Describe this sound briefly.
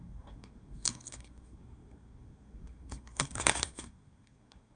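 Clear plastic bags of square diamond-painting drills crinkling as they are handled, in short scattered bursts.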